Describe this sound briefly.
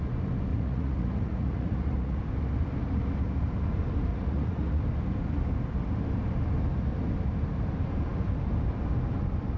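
Steady road noise from a moving vehicle, heard from outside: tyre and wind rush with a low engine hum that fades and returns.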